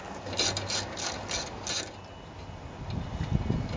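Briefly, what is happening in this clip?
Plastic air cleaner backing plate being fitted onto a Briggs & Stratton twin-cylinder engine and its screws driven in with a hand tool: scattered knocks and clicks of plastic and metal parts.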